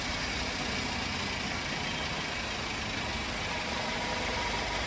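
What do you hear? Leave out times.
Volkswagen Tiguan Allspace's 1.4 TSI four-cylinder petrol engine idling with a steady low rumble.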